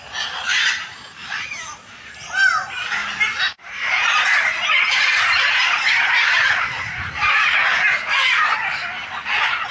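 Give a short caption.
A pen of turkeys and guineafowl calling.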